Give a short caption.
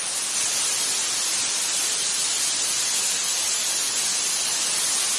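CNC plasma torch cutting steel plate: a loud, steady hiss, heaviest in the high range.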